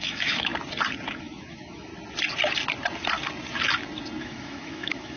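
Red fox mouthing and tugging at a rope: two bouts of faint crackling clicks and snaps, the second, about two seconds in, the busier, followed by a few scattered ticks.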